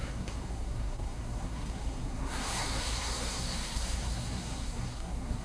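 A long hissing scrape of a muscle-scraping tool drawn across the skin, starting about two seconds in and lasting nearly three seconds, over a steady low hum.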